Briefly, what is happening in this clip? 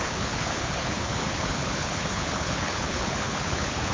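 Waterfall: white water pouring down a rocky cascade, a steady full rush of water with no change throughout.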